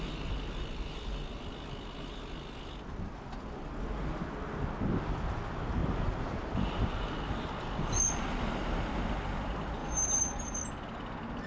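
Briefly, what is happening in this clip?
Riding noise from a bicycle seen from its handlebars: a steady rumble of tyres on paving and wind on the microphone, mixed with passing road traffic.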